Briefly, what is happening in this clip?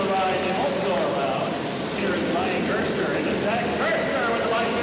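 Several small single-cylinder racing engines of quarter midgets and karts running at high revs, their pitches rising and falling and overlapping as the cars race around the track.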